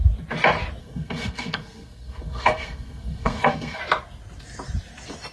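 Kitchen knife cutting raw, unpeeled potatoes into long strips on a wooden cutting board. Each slice ends in a sharp knock of the blade on the board, about six cuts roughly a second apart.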